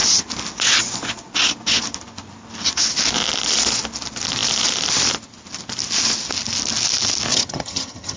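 Irregular scratchy rustling and crackling noises in uneven bursts, with one sharp crackle about half a second in.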